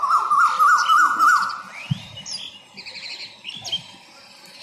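Birds chirping outdoors. A rapidly wavering whistle-like call rises and drops repeatedly for the first second and a half, then a rising call and scattered high chirps follow.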